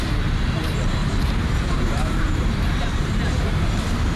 東山街, East Dist., Hsinchu City - playing chess
A lot of people playing chess, in the park, traffic sound, Binaural recordings, Sony PCM D100+ Soundman OKM II